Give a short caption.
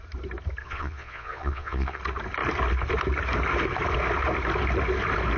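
River water rushing and splashing against a plastic kayak hull, with irregular knocks and slaps.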